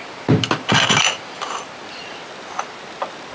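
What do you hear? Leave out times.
Hammer tapping a drift to drive the wrist pin out of a Polaris 400 piston.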